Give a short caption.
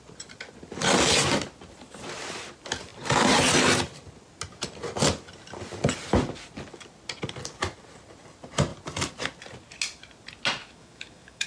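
A cardboard shipping box being cut open with a blade.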